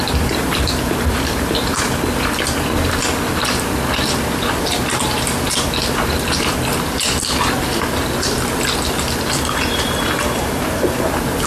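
Two people chewing whole steamed veg momos in one mouthful: irregular wet smacks and clicks of the mouth over a steady low hum.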